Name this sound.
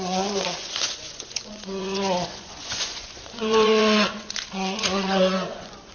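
bear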